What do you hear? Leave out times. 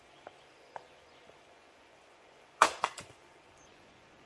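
Homemade axe chopping a log on a chopping block.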